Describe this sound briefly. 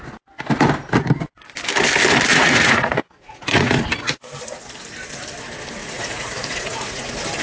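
Handling of packaged snacks and clear plastic storage bins: wrappers and pouches rustling and knocking as they are dropped in, in a string of short separate bursts and knocks.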